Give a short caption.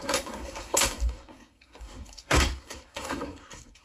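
Plastic bottle tossed in bottle flipping, landing with sharp thuds on a hard surface, several in a row.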